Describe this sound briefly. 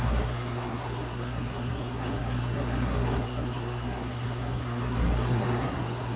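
Steady low hum of a pump motor running, one unchanging tone over a low rumble.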